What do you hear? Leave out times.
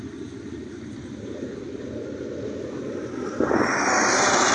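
Freight train wagons rolling past with a steady low rumble of wheels on rails.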